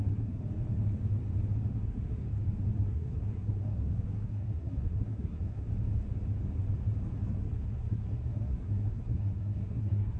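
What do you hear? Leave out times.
A car driving along, heard as a steady low rumble of engine and road noise.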